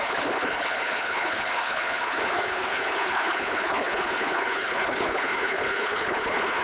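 Vintage snowmobile's two-stroke engine running steadily at a fast idle, its pitch drifting up and down a little in the middle.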